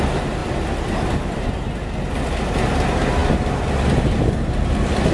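Diesel-electric locomotive engine running with a steady low rumble as the locomotive moves slowly onto a railway turntable.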